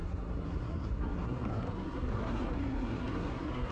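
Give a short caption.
An engine running steadily at an even pitch.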